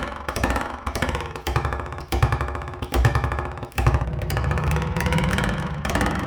Sound effects > Other
Twang noise made with ruler on desk with added reverb.